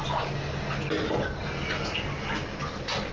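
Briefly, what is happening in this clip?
Bath water splashing and sloshing in short, irregular bursts as people shift and move their hands in a bathtub.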